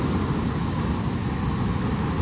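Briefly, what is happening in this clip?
Sea waves breaking on a beach.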